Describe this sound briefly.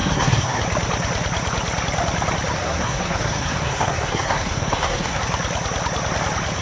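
Mini stationary diesel engine running at a steady chug, belt-driving a small centrifugal water pump, with water splashing out of the pump's outlet pipe onto the ground.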